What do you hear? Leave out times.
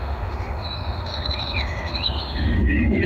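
Many small birds chirping and singing together.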